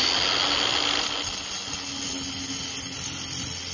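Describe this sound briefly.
Angle grinder with a diamond blade starting up and cutting into a soft fire brick.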